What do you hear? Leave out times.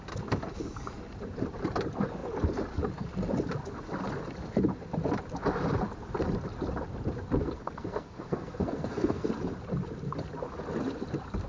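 Wind rumbling on the microphone, with irregular rustling and light knocks throughout.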